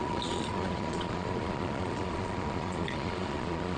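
Soft wet chewing and small mouth clicks of someone eating fried instant noodles with shrimp, with a few faint sharp clicks, over a steady low hum and a faint steady whine.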